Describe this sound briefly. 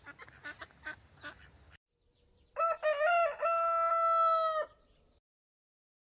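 A sequence of farm and garden bird sounds. First comes a noisy patter of splashing as a duck dabbles in shallow water.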